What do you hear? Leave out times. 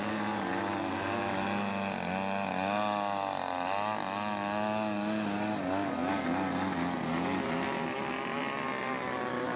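Engine and propeller of an 89-inch Slick aerobatic radio-controlled model airplane, revving up and down as the throttle is worked through hovers and low passes. The pitch rises and falls constantly, with several quick wavering swings.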